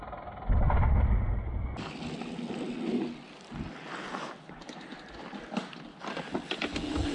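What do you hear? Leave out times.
Mountain bikes riding a dry dirt forest trail: tyre noise on the dirt with wind rumbling on the camera microphone, plus a few short clicks and knocks, in several short clips that cut abruptly from one to the next.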